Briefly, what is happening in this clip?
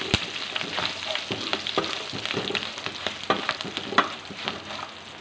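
Curry leaves sputtering and crackling in hot ghee in an aluminium kadai, with the tempering of cashews, pepper and cumin being stirred and a few knocks of the spoon on the pan.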